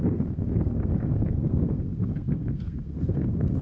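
Wind buffeting the microphone: a steady low rumble with a rough, fluttering texture.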